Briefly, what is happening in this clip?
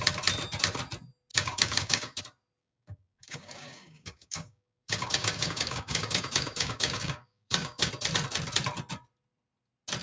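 Brother Charger 11 portable manual typewriter being typed on: fast runs of typebar strikes against the platen, broken by several short pauses.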